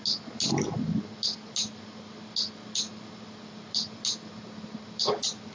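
Computer mouse button clicking, short sharp clicks mostly in pairs (press and release), about one pair a second, as tick marks are drawn one by one with the mouse.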